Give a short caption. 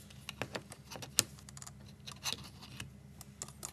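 Small plastic clicks and scrapes of a USB cable being plugged into a wall USB charger and into a Ring video doorbell battery.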